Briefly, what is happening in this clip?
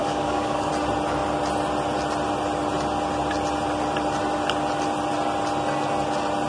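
A steady machine-like hum that holds two even pitches over a low rush, unchanging throughout.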